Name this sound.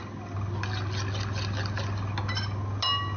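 whisking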